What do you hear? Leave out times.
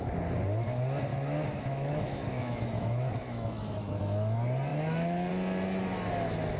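Arctic Cat Jag 440 snowmobile's two-stroke twin engine running at a steady pitch.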